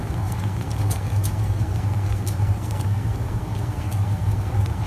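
Cat licking lickable paste from a squeeze tube of Churu treat: many soft, irregular tongue clicks and smacks, over a steady low hum.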